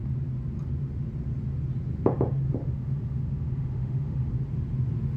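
Steady low rumble, with a short voice-like sound about two seconds in.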